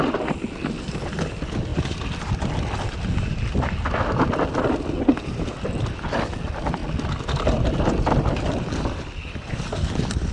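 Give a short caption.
Specialized Enduro Expert EVO mountain bike descending a dirt trail at speed: wind buffeting the microphone over the rumble of tyres on dirt, with frequent rattles and knocks as the bike goes over bumps.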